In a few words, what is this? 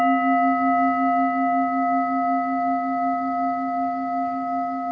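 bell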